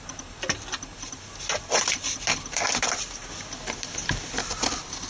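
A string of irregular sharp clicks, taps and light metallic clatter from cables, a plug and metal fittings being handled, the loudest about two and a half seconds in.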